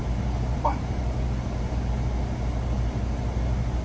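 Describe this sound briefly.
Steady low rumble of an idling vehicle engine.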